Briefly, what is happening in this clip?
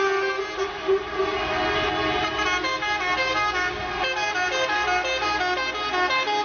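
Many vehicle horns from a long convoy of minibuses, buses, trucks and taxis honking together, a dense mix of overlapping horn tones that goes on without a break, sounded in salute to fallen soldiers and police.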